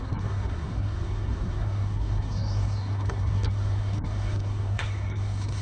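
Steady low hum of a running hot tub's pump. A bird chirps briefly about two and a half seconds in, and there is a single sharp click near the end.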